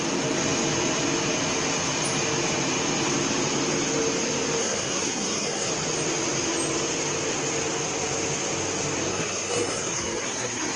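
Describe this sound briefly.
Caramel popcorn production line running: a loud, even machine drone with a constant high hiss over a low hum, like a blower.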